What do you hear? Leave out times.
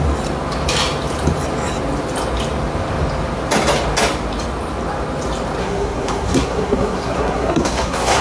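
Metal spoon clinking and scraping against a bowl as cake is scooped up, a handful of sharp clinks scattered through over a steady low room hum.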